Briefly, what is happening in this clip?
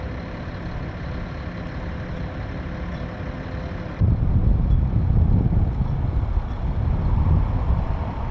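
Outdoor city street ambience: a steady bed of traffic noise with a deep rumble.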